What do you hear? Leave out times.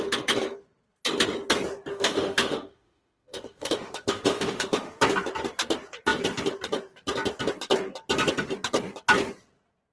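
Steel ladle clattering and scraping rapidly against a large steel wok during stir-frying, with a steady ringing note underneath. The clatter comes in several runs broken by short pauses.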